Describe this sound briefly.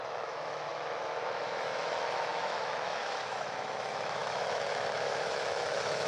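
Four-stroke engine and propeller of a powered-paraglider trike running at power.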